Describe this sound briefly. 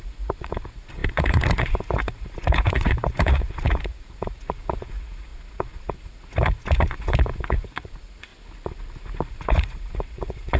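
Mountain bike rattling and knocking as it rides down a rough, rocky dirt trail, with a low rumble underneath. Sharp jolts come in irregular clusters.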